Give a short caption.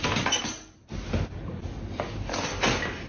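A few short bursts of noise.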